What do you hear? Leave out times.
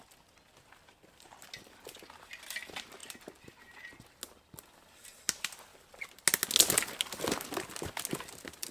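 Dead twigs and branches snapping and rustling underfoot and against clothing while moving through thick brush, with scattered sharp cracks.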